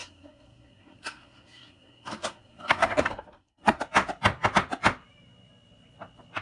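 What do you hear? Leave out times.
Spoon clicking and scraping in a square aluminium cake pan as thick chocolate batter is spread.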